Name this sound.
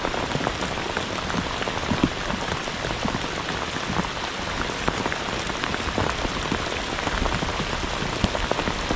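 rain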